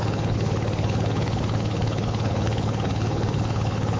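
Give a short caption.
Long-tail motorboat engine running steadily at speed, a loud, even hum with a strong low tone.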